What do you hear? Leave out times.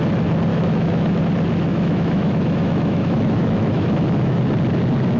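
Propeller aircraft's piston engines running at a steady, unchanging drone.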